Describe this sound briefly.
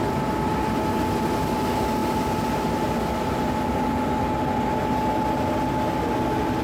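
Heavy diesel truck machinery of a concrete pour, a concrete pump truck and a ready-mix mixer truck, running steadily with a constant drone and a steady whine.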